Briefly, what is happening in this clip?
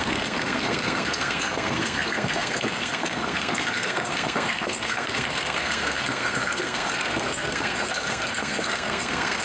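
Hailstorm with heavy rain: a loud, steady hiss of rain full of the quick, hard ticks of hailstones striking the ground and outdoor surfaces.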